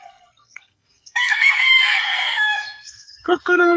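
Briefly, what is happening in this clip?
Roosters crowing, several calls one after another.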